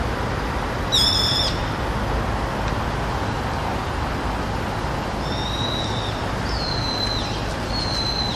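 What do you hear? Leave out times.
Brown-eared bulbul calling.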